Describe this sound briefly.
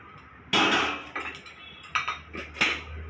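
Aluminium pressure cooker lid being unlocked and lifted off after the cooker has released its pressure.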